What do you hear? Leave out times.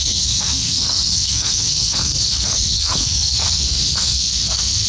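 A steady, high-pitched chorus of insects, with light footsteps on a dirt ground as a small dog walks about.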